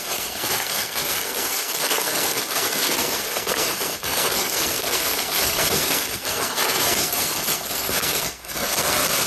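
Thin clear plastic packaging bag crinkling and crackling as it is handled and a plastic microwave splatter cover is pulled out of it, with several sharper, louder crackles.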